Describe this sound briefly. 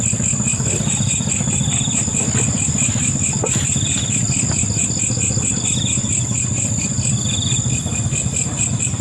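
Night insects calling: a continuous, rapid, high-pitched trill.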